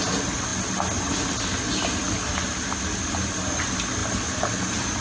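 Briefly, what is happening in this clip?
Food cooking in pots on a gas stove.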